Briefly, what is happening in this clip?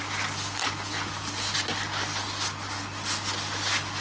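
Hands handling the inclinometer and its packaging.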